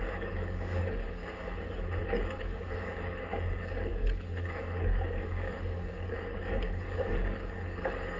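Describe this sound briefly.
Motorboat engine running steadily as an inflatable-tubed boat travels through choppy water, with wind buffeting the microphone and the hull thumping on the waves now and then.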